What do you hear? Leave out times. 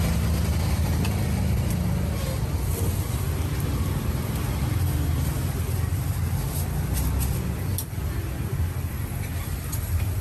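Street traffic: vehicle engines running with a steady low rumble, with a few small clicks over it.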